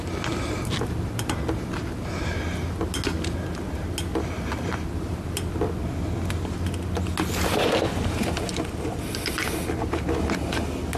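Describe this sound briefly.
Light metal clicks and scrapes of a small flat-tip screwdriver prying a snap ring out of a G2 manual locking hub.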